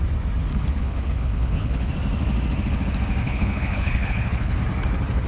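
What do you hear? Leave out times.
Steady low rumble of idling diesel semi-truck engines, with a murmur of voices.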